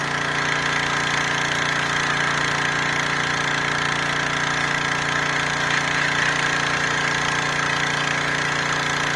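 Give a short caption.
High-pressure washer running steadily: a pump drone under the hiss of the water jet blasting the stone.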